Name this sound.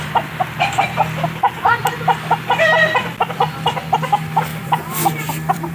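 rooster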